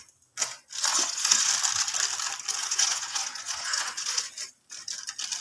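Aluminium foil crinkling and rustling as it is peeled off a soft roti and lifted away, in a few short bursts at first, then continuous crackling from about half a second in until about four and a half seconds in.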